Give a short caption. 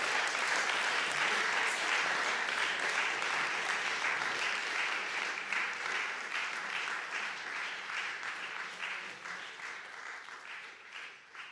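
Audience applauding.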